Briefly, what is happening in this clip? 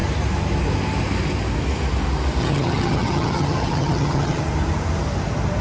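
Steady low rumble of city street traffic, engines and tyres blending into one continuous noise.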